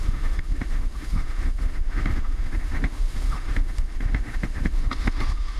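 Wind buffeting the camera microphone in a steady low rumble, with irregular knocks and water splashing as a hooked bonito thrashes at the surface beside the kayak near the end.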